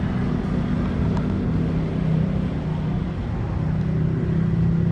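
Engine running steadily, a low hum whose pitch drops slightly about two seconds in.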